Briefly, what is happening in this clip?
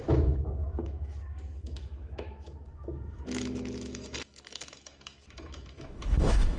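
Handling noises from unpacking and assembling a 3D printer: foam packing rubbing, and plastic and metal parts knocking and clicking.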